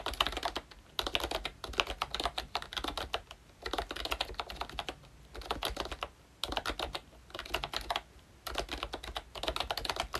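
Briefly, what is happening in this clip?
Typing on a ROYCHE Mickey Mouse retro membrane keyboard with round typewriter-style keycaps: quick runs of key clicks broken by short pauses.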